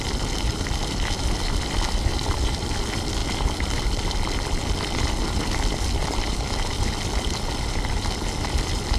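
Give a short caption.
Water at a rolling boil in a metal saucepan: steady bubbling with many small pops.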